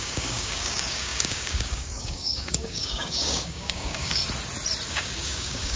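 Chicken sizzling on a charcoal grill: a low steady hiss with scattered small crackles and ticks.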